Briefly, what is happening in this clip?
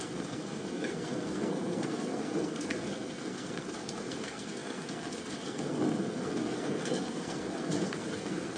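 Steady heavy rain falling during a thunderstorm, with many sharp drops ticking on nearby surfaces.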